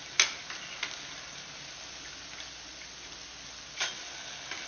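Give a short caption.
Boondi batter droplets frying in hot oil with a steady sizzle.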